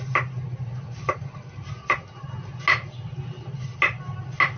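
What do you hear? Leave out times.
Chinese cleaver slicing garlic cloves on a thick wooden chopping block.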